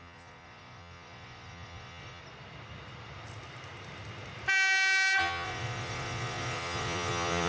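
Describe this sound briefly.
Metro Trains Melbourne X'Trapolis 100 electric multiple unit approaching and passing close by.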